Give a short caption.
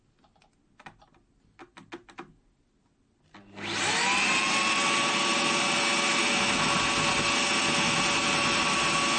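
A few faint clicks of handling.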